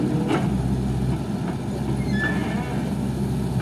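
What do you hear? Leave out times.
Backhoe loader's diesel engine running steadily as the backhoe arm swings down and lowers its bucket into the trench.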